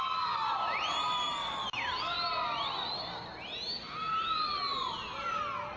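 Arena crowd whistling: many spectators' whistles overlap, each sliding up and down in pitch, easing off a little in the second half.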